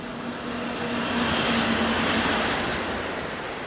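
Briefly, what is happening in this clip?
Electric locomotive hauling passenger coaches approaching and passing close along the platform.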